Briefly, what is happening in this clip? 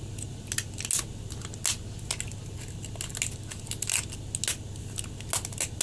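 Small plastic gift packaging being handled and worked open by hand.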